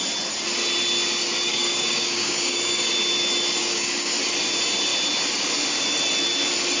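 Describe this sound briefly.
Electrolux/Eureka TheBOSS Superlight 401 bagless upright vacuum cleaner running steadily as it is pushed over carpet to pick up scattered oats. Its motor gives a steady high-pitched whine and a lower hum over the rush of air.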